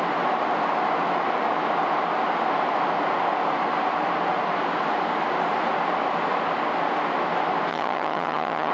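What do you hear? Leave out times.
Docklands Light Railway train running at steady speed through a tunnel, heard from inside the carriage as a loud, even rumble of wheels and motors.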